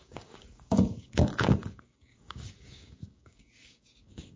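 Handling noise of a cardboard box being set on a desk chair: a few thuds and rustles between about one and two seconds in, then faint shuffling.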